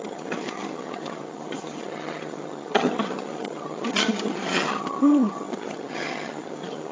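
Wooden spatula stirring and fluffing cooked basmati rice in an electric pressure cooker's inner pot: soft scraping, with a few light knocks against the pot around two and a half and four and a half seconds in, over a faint steady hum.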